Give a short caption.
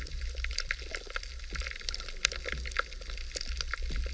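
Underwater sound picked up by a camera: a steady low rumble of moving water with many scattered, crackling clicks.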